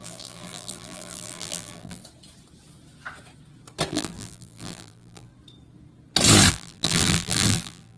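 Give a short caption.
Countertop blender pulsed in a few short loud bursts.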